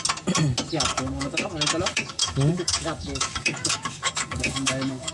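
Ratchet wrench clicking in short, irregular runs as a bolt behind the brake caliper of a Hyundai Accent's front hub is turned, with a low voice murmuring now and then.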